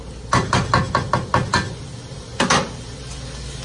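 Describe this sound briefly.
A spatula stirring diced carrots, celery and onion in a sauté pan, clacking against the pan in quick clusters of sharp knocks.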